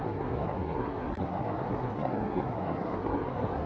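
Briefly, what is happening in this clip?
Muddy flash-flood water rushing and churning past in a steady torrent.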